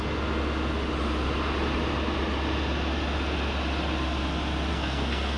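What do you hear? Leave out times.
John Deere 310EK loader backhoe's diesel engine running steadily while the backhoe boom and bucket are worked on the hydraulics.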